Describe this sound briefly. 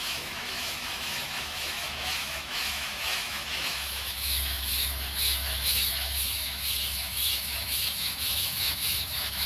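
Hand scrub brush scrubbing a wet, lathered rug, fast and steadily, with the bristles rubbing through the soapy pile.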